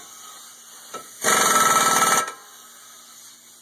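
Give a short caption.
Pneumatic impact wrench tightening the brake caliper bracket bolts: a long steady hiss of air with scattered clicks.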